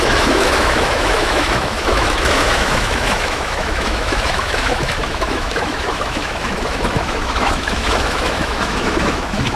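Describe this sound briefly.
Small waves lapping at the shore, with wind rushing steadily over the microphone.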